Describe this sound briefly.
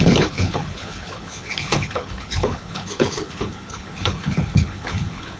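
Scattered light clicks and knocks as kerfed plywood is handled and Irwin one-handed bar clamps are fitted and squeezed tight.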